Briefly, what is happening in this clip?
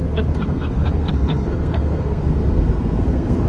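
Steady low rumble of road and engine noise inside a car's cabin.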